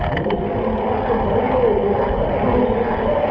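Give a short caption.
Wind buffeting the microphone of a camera riding on a moving folding bicycle, a dense rumbling rush.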